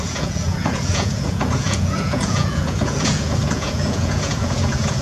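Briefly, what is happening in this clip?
Potter's wheel motor running with a steady low hum while wet clay is coned up on the spinning wheelhead, with scattered short wet clicks and squelches from the hands working the clay.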